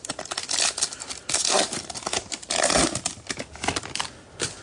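The wrapper of a Bowman Chrome baseball card pack being torn open and crinkled in the hands: a run of irregular crackling and tearing noises that thins out near the end.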